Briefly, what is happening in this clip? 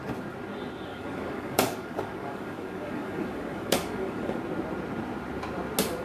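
Sharp, irregular clicks and taps, about seven in all, of a screwdriver working at the plastic back cover of an LED TV, over a steady low hum.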